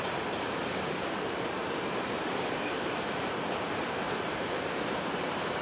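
Freight cars (tank cars and boxcars) rolling across a steel overpass bridge: a steady noise of wheels on rail, without distinct clicks.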